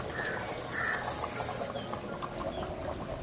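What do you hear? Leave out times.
Small birds chirping.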